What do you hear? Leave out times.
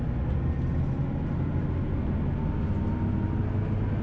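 City bus engine and road noise heard from inside the passenger cabin while the bus is driving, a steady low rumble with the engine's pitch rising and falling as it speeds up and slows.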